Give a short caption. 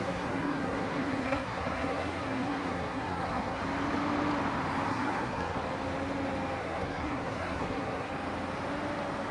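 Komatsu PC240LC excavator running as it works: a steady diesel-and-hydraulic drone whose pitch dips and rises slightly as the load changes.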